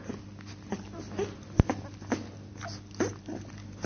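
Newborn puppies squeaking and whimpering faintly in short, scattered calls.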